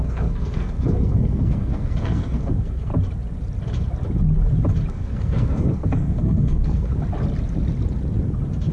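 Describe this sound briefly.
Steady low wind rumble on the microphone aboard a small sailboat moving slowly in light air, with light splashing of water along the hull and scattered small knocks.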